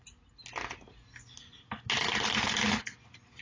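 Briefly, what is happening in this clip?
Oracle cards being shuffled by hand: a few soft rustles.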